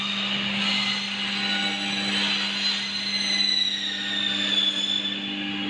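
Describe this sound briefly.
FZ-360 edge banding machine running.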